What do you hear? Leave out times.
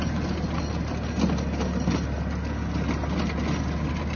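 DongFeng 244 mini tractor's diesel engine running steadily under load while driving a rotary tiller slowly through freshly ploughed virgin ground, with scattered short knocks.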